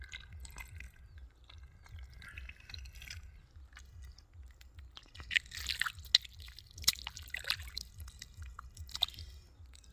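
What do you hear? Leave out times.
Wet mud squelching and shallow water splashing and dripping as hands dig and scoop around a stranded fish, in irregular bursts over a faint low rumble.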